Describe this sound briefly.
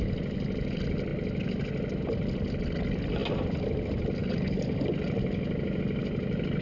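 A boat's engine idling with a steady low hum.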